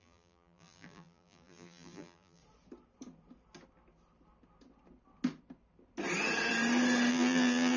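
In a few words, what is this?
meat grinder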